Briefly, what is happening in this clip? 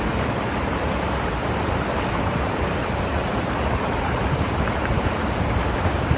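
Shallow mountain stream rushing over stones close by, with a small waterfall falling behind it: a steady, even rush of water.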